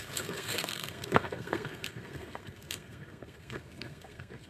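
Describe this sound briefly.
Wooden ox-drawn plough tearing through dry, stony soil.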